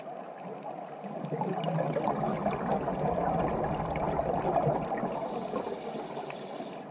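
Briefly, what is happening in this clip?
Scuba diver breathing through a regulator underwater: a short hiss on each inhale.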